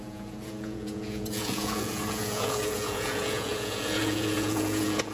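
Water rushing and splashing in a small aquarium as a quarter-horsepower sump pump drains it and a hose refills it, over the pump's steady hum. The water noise swells about a second in.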